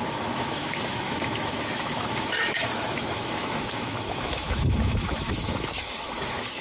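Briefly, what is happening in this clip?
Slotted metal spatula clicking and scraping against an aluminium cooking pot while rice is stirred in boiling water, over a steady hiss.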